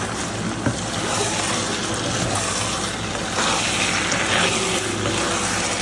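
A skillet of shrimp mac and cheese in a thick, creamy sauce, simmering with a steady sizzle and bubbling while a wooden spatula stirs it, scraping the pan with a few light clicks.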